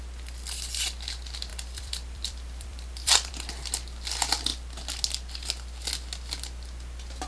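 Foil Pokémon booster pack wrapper crinkling in short, scattered bursts as it is handled and torn open, the loudest crackle about three seconds in, over a steady hum.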